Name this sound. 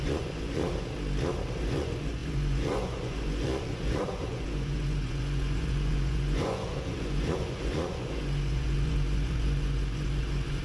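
motorcycle engine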